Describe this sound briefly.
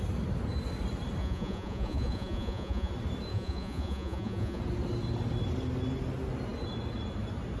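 Freight train of flatcars loaded with garbage containers rolling past: a steady rumble of wheels on rails, with high wheel squeals coming and going.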